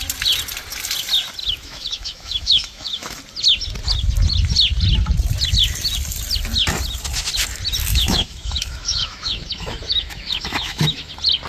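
Birds chirping continuously: many short, high chirps that slide downward, several a second, over a low rumble.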